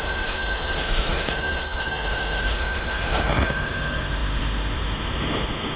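Altar bells rung at the elevation of the host during the consecration: a bright, high, shimmering ringing that stops about four seconds in.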